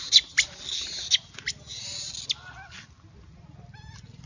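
Baby long-tailed macaque screaming in several harsh, high bursts, then giving a few faint, wavering whimpering calls near the end.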